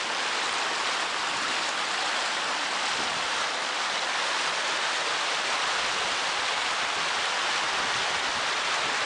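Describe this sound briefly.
River water rushing and splashing down the stone ledges of a small rocky waterfall: a steady, unbroken rush.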